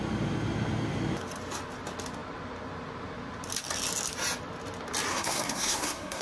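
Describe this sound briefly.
A food vending machine's steady hum, with short runs of clicks and a longer clatter from the machine as an item is bought.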